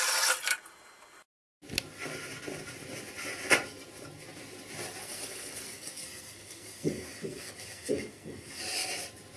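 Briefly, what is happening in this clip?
Plastic clicks and rubbing as the flush valve assembly is fitted back into a concealed cistern.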